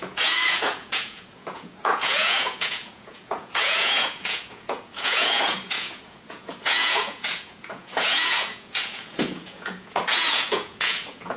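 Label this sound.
cordless drill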